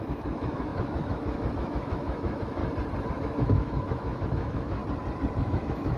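Fishing boat engine idling steadily with a low, rapid chugging.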